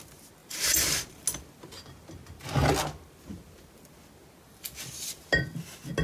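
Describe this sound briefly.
Fiat 126 crankshaft and flywheel handled by hand: scattered scrapes and knocks as the crank is set down and picked up.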